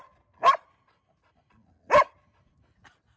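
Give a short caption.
A dog barking four short, sharp barks.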